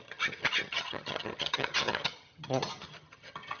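Serrated bread knife sawing through a soft bun held in a clear plastic bagel-slicer guide: a run of quick, rasping back-and-forth strokes, the blade rubbing against the plastic. The strokes stop about two-thirds of the way in, and a short voiced sound follows.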